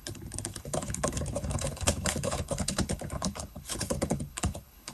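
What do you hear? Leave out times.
Typing on a laptop keyboard.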